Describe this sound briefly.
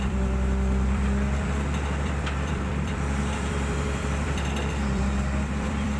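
Hydraulic excavator's diesel engine running steadily, heard from the cab, with a whine that comes and goes as the arm and bucket move through the mud of a drain.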